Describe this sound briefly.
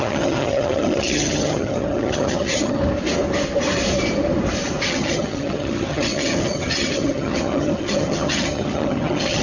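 SuperVia Série 700 electric train running at speed.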